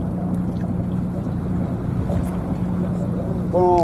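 Steady low hum of a running motor under a haze of outdoor wind and water noise. A man's voice starts near the end.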